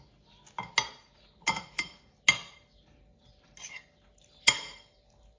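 Metal cutlery clinking against a plate while eating, about seven sharp clinks at irregular intervals, each ringing briefly.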